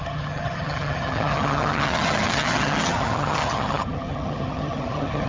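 Road train's diesel engine running with tyre noise as it approaches, growing louder about two seconds in; the sound changes abruptly about four seconds in.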